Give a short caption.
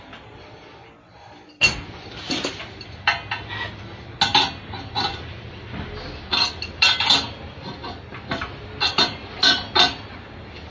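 Spanner and steel gear puller clinking against each other and the engine's drive pulley as the puller is worked to draw the pulley off: a string of irregular sharp metal clinks.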